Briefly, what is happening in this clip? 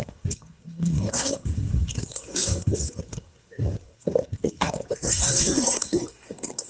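Small waves lapping and splashing against shoreline rocks in irregular, uneven bursts.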